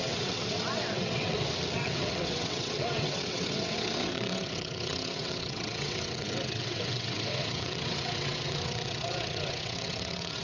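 Several demolition-derby cars' engines running and revving together, with a crowd's voices mixed in. The sound is a steady, dense din.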